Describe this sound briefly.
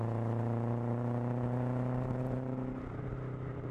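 BMW 2002ti's four-cylinder engine accelerating through the gears, its pitch climbing and dropping back at three upshifts.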